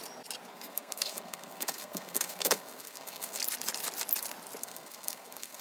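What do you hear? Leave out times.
Fluffy slime coated in clear slime being squeezed and kneaded by hand: a quiet, irregular run of small sticky crackles, clicks and pops.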